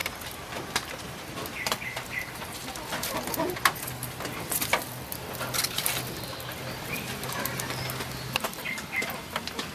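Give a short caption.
Wood fire crackling with many small pops and clicks, while a chicken clucks now and then.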